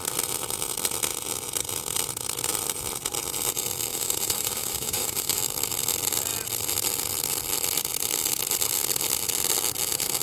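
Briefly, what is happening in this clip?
TIG welding arc from a Tenya TIG 250PC inverter welder running at about 245 amps on a 12 mm plate: a steady, unbroken hiss and crackle.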